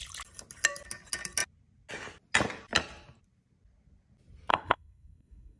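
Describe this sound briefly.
Sauce squirted from plastic squeeze bottles in several wet, sputtering spurts.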